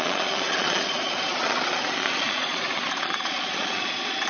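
Electric hand mixer running steadily, its beaters whipping butter, sugar and egg batter in a stainless steel bowl, beaten on until the sugar dissolves.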